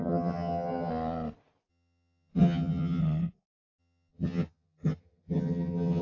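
Tiger roaring and growling in a series of five calls. The first is the longest at well over a second, two shorter ones follow about a second long each, with two brief grunts between them. Each call stops dead.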